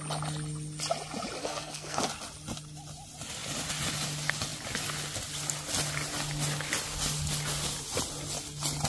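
Tall grass rustling and short knocks as a hooked fish is hauled up the bank and lands flapping in the grass, over a low hum that cuts in and out.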